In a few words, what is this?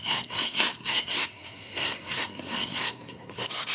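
handsaw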